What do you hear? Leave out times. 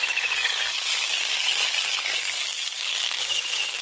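Whole pointed gourds (potol) sizzling as they fry in hot oil in a steel wok, with occasional clinks of a steel spatula against the wok and plate as they are turned and lifted out.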